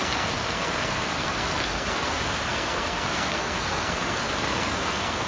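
Shallow stream running over stones: a steady, even rush of water.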